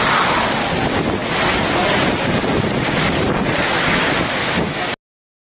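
Category 5 hurricane eyewall wind and driving rain buffeting the microphone, a dense, loud roar that swells and eases with the gusts. It cuts off abruptly about four and a half seconds in.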